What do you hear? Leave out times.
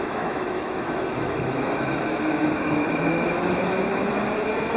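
81-71 metro train pulling out of the station, its traction-motor whine rising steadily in pitch as it gathers speed.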